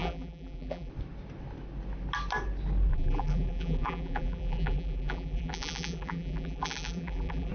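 Depth-adjustment knob on an INGCO PL7508 electric planer being turned by hand, giving irregular sharp clicks, some in quick little runs.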